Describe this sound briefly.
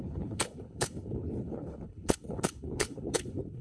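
Gas-powered airsoft pistol, a Taran Tactical John Wick 3 style replica, firing plastic BBs.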